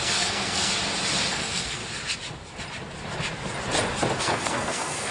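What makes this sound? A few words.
steam locomotive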